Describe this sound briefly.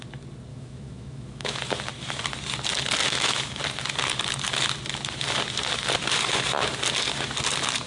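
Clear cola-coloured slime being pressed and poked by fingers in a glass bowl, giving scattered sticky pops and clicks.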